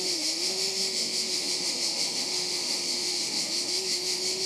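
DJI Mavic Pro quadcopter in flight, its propellers giving a steady hum that wavers slightly in pitch. Insects buzz high and fast beneath it.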